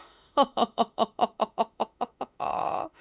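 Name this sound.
laughter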